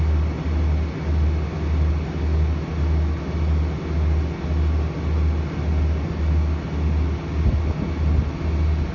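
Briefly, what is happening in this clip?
A large engine running steadily.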